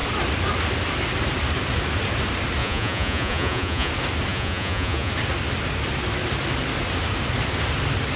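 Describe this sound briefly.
Steady, even hiss with a low rumble underneath and a few faint ticks, unchanging throughout.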